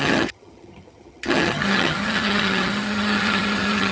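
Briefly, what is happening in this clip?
Electric mixer grinder blending a thick milk smoothie.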